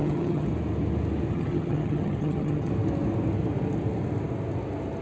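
Steady road and engine noise inside a car cruising at highway speed: a low rumble of tyres on the road with engine hum, easing slightly near the end.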